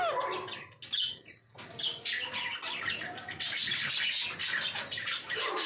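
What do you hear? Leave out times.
Parakeets chirping and squawking: many short, quick calls, some sliding in pitch, almost without pause.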